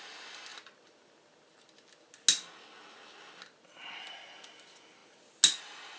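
Small handheld jet-flame torch: its steady flame hiss cuts off just under a second in, then two sharp clicks of its igniter, the second relighting the hissing flame.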